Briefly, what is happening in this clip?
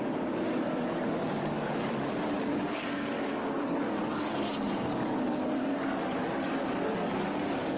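Several short-track stock race trucks racing together around an oval, their engines running hard with pitches rising and falling as they move around the track.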